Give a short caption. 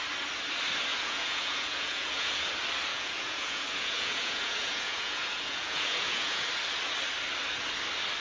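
Dyson Supersonic hair dryer blowing steadily as hair is dried, a constant rushing hiss.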